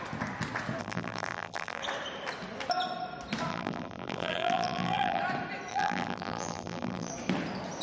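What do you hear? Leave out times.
Live floorball play in a sports hall: frequent sharp clacks of sticks on the plastic ball and on each other, sneakers squeaking and pattering on the court floor, and players shouting to one another, all echoing in the large hall.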